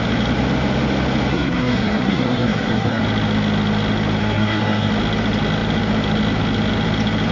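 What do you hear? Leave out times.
Crawler dozer's diesel engine running steadily as the machine travels on its tracks.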